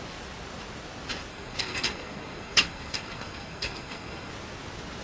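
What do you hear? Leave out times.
Light metallic clicks and clinks, about eight of them at uneven intervals.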